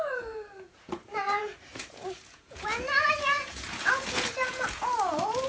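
Young children's high-pitched voices, a string of short exclamations and calls with the pitch sweeping up and down. Around the middle there is a rustle of wrapping paper.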